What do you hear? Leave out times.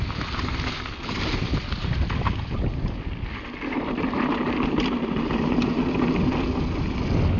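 Wind rushing over the camera microphone while a mountain bike rides fast down a dirt trail, its tyres rumbling over the ground, with frequent rattles and knocks from the bike over bumps.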